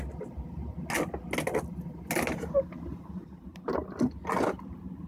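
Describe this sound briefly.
Irregular clinks and knocks of small hard objects being moved about and set down, about ten in all, with handling noise from the phone.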